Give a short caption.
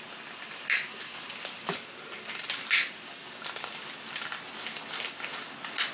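Sharp plastic clicks from a flip phone's casing as fingers pry at the back cover to get the battery out: about six loud clicks spread unevenly, with fainter ticks between.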